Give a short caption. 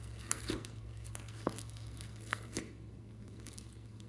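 Hands kneading and pressing glossy slime mixed with foam beads and floam.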